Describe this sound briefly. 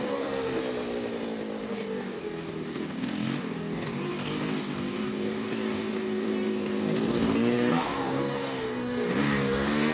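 Dirt bike engine revving as it is ridden, its pitch rising and falling again and again with the throttle.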